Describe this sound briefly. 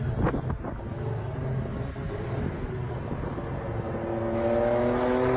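Ferrari 599 GTZ Nibbio Zagato's V12 engine running.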